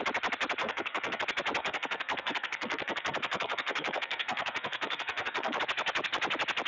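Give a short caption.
A 16 hp engine running on biogas and driving a 7.5 kW generator, with a rapid, even beat that holds steady.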